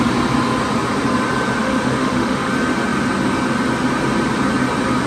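Chrome push-button Excel Dryer hand dryer running: a steady rush of blown air with a faint high hum from its motor.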